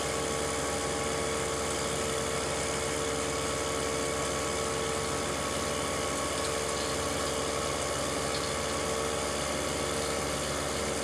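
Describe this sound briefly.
Tractor-driven maize grinding and big-bag filling machine running at a steady pace, milling wet maize grain (CCM) and pressing it into big bags, with the tractor engine running under load. A steady hum carries a constant whine.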